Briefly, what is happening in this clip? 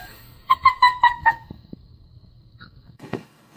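An animal's quick string of about six high-pitched squeaks.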